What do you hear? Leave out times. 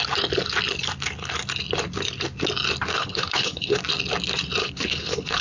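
Close-miked chewing of spicy sauced scallops: wet, sticky mouth sounds and soft crunches in an irregular stream.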